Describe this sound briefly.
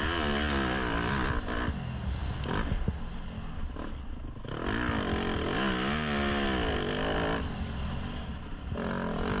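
Motocross bike engine revving up and falling back again and again as the rider opens and closes the throttle around a dirt track, heard close up from a camera on the bike.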